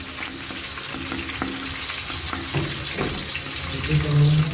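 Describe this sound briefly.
Green chillies sizzling steadily in hot oil in a large metal pot.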